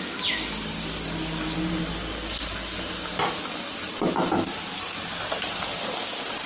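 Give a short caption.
Batter-coated sweet potato bondas deep-frying in hot oil with a steady sizzle.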